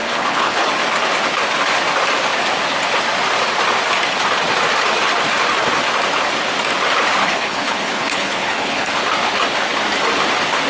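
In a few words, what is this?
rain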